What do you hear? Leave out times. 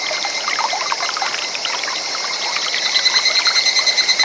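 Forest stream babbling steadily.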